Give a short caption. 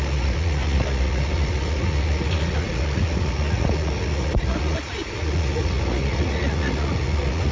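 Boat engine running with a steady low rumble, with a few short sharp knocks scattered through.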